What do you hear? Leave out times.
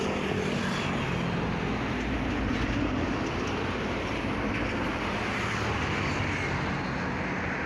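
Steady road traffic noise: vehicle engines running and passing, the sound rising and falling gently as vehicles go by.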